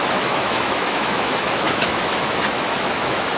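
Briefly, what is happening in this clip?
River water rushing.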